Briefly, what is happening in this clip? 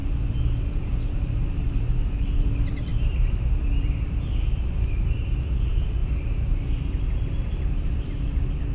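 Summer outdoor ambience: a steady high insect drone over a low rumble.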